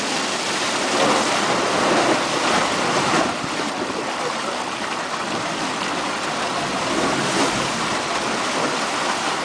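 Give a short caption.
A steam vent in the rock hissing and rushing steadily, swelling in a few brief surges.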